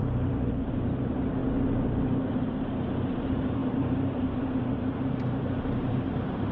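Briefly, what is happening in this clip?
Norfolk Southern EMD GP38-2 diesel locomotives passing, their engines running with a steady drone.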